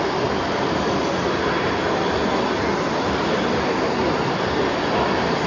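A steady, even rumbling noise with no separate knocks, tones or voices standing out.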